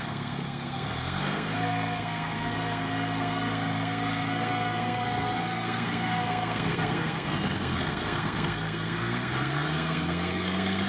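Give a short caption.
Modified UAZ off-roader's engine running under load in a mud pit.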